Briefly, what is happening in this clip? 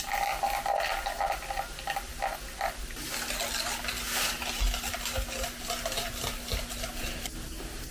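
Cake batter being stirred in a glass mixing bowl: a utensil scraping and knocking against the glass in irregular strokes.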